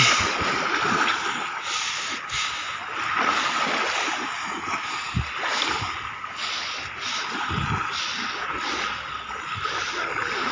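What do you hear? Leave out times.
Small waves lapping on a sandy shore and a child's feet splashing through shallow seawater, with a faint steady high hum underneath.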